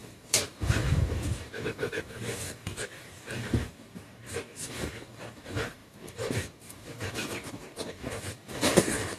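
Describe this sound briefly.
Husky panting at close range, in irregular bursts.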